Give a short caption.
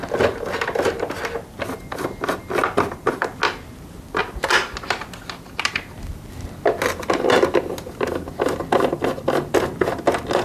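Screws being turned out of a refrigerator's dispenser housing with a 1/4-inch nut driver.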